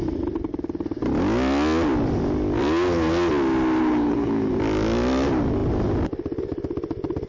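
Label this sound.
dirt bike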